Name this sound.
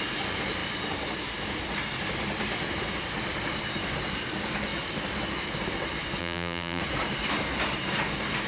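freight train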